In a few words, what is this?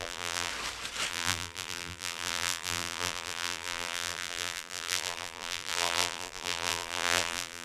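packing paper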